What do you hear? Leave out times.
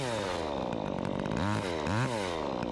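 Top-handle chainsaw revved in many short bursts that rise and fall back to idle.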